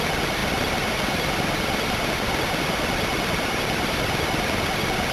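Steady, even hiss with a faint constant high whine: the self-noise of a tiny gum-pack-sized video recorder's built-in microphone.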